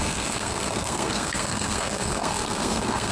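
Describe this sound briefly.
Grilled pork ribs sizzling steadily on a hot iron serving plate that keeps the meat warm, a soft constant hiss, with a few brief soft knocks along the way.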